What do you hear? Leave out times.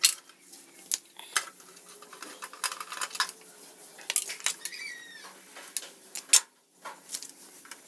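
Metal body parts and hand tools knocking, scraping and clinking in an irregular string of clicks and clanks as an old Honda Super Cub 50 is taken apart by hand.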